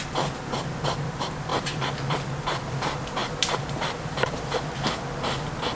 World Listening Day, Bonaforth, Hedgehogs love, fire
18 July 2010, ~19:00